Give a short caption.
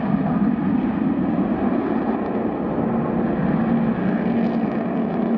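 Avro Vulcan XH558's four Rolls-Royce Olympus turbojets running loud as the delta-wing bomber flies past and climbs away.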